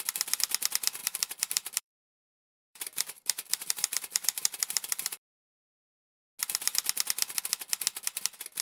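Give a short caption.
Typewriter keys typing in quick clicking runs: five bursts of keystrokes with dead silence between them.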